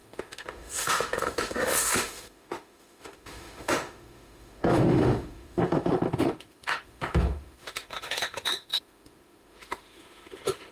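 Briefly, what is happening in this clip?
Aluminium Nespresso Vertuo coffee capsules set one at a time into a plastic pod-storage drawer: a long series of light clicks and knocks, with stretches of rustling.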